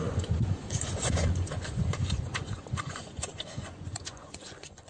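Eating sounds: roasted rat meat being torn apart by hand and chewed, faint scattered crackles with soft low thumps that thin out toward the end.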